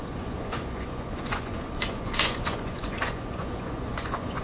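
A person chewing a crunchy hard-shell taco close to the microphone: a string of short, sharp, irregular crunches as the fried shell breaks between the teeth.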